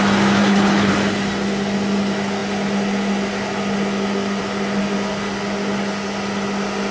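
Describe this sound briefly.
Whirlpool front-loading washing machine running with a steady hum, on a machine that will not go into spin.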